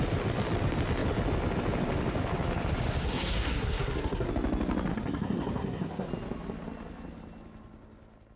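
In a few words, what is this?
helicopter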